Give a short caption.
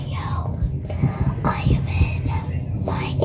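A young girl whispering steadily, too softly for the words to be made out.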